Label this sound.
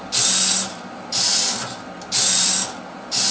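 servo motor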